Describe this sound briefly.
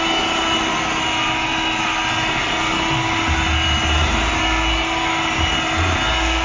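Proctor Silex electric hand mixer running steadily as its beaters work through banana bread batter, with occasional dull bumps.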